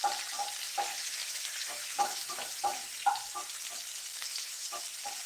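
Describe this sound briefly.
Hot oil sizzling steadily in a nonstick kadai as mustard seeds, fennel seeds, garlic and dried red chillies are tempered. Frequent short clicks and taps come through as a spatula stirs the pan.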